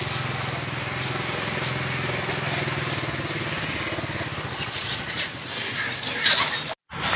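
A small engine running steadily, a low hum that fades over the last few seconds.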